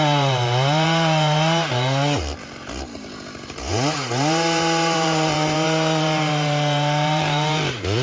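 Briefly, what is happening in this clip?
Large two-stroke chainsaw running at high revs while cutting wood, its engine note dipping and climbing back several times as the throttle is eased and reopened.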